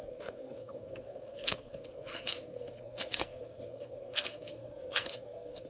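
Glossy slime being pulled up and pressed by fingers, giving short sticky clicks and pops about once a second, the loudest a little under two seconds in.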